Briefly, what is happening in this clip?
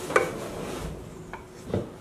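Flexible spatula scraping and knocking against a stainless steel mixing bowl while scooping out soft butter cookie dough: irregular taps with a couple of longer scrapes.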